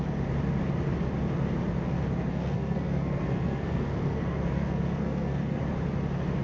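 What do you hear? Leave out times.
Semi truck's diesel engine and road noise heard from inside the cab: a steady, even drone with a low hum while cruising at highway speed.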